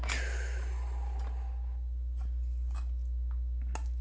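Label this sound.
utensils on bowl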